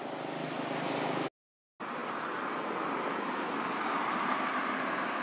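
Steady outdoor background noise, an even hiss with no distinct event, cut off by half a second of dead silence at an edit about a second in.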